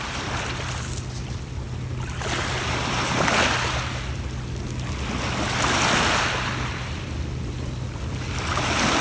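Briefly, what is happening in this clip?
Small lake waves lapping and washing over a pebble beach.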